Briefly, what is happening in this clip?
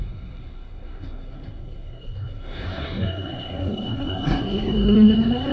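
Sapporo subway Namboku Line rubber-tyred train.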